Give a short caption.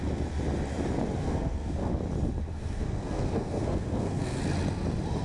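Monster truck engine running as the truck drives over sand mounds, a low steady drone.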